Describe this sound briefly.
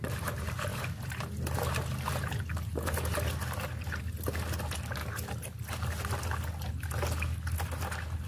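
Raw pig offal being washed by hand in a basin: water sloshing and trickling as it is rubbed and turned. Small clicks run throughout.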